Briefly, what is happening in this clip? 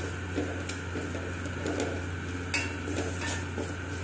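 Wooden spatula stirring and scraping chopped vegetables in an aluminium pan, with a steel spoon clinking against the pan as sauce is added.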